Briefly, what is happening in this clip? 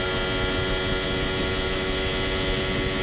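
Formula One car engine on an onboard lap of the Circuit de Barcelona-Catalunya, held at high revs with short steps in pitch at each upshift.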